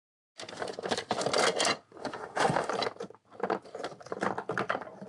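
Clear plastic bag of laser-cut model kit parts crinkling and rustling in irregular bursts as it is handled, starting about half a second in.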